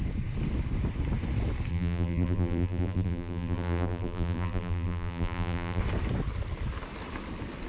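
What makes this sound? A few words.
mountain bike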